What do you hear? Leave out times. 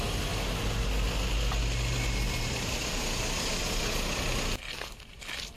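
Road traffic.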